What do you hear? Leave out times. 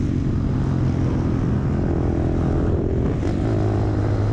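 ZS190-engined Honda CT70 mini bike's single-cylinder engine at full throttle. Its pitch climbs and drops back at several upshifts.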